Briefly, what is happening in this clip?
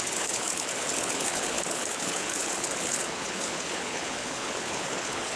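Steady rain falling: a dense, even patter of drops.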